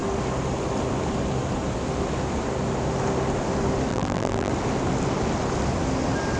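Waves washing over a rocky shore: a steady rush of surf and foam, with no sudden breaks.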